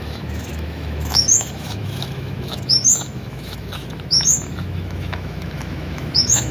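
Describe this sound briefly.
A cat crunching and chewing dry fried food, with many faint crisp clicks.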